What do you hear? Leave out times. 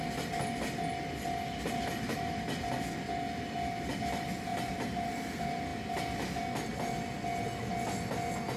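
Freight train of flatcars rolling slowly through a level crossing, wheels clicking over the rail joints with a steady rumble, while the crossing's warning bell rings on in an even, pulsing tone.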